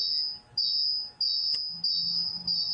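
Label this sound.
chirping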